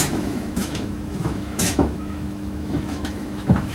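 Footsteps on a workshop floor and a few light, separate knocks and clicks as a small metal part is picked up from the bench, over a faint steady hum.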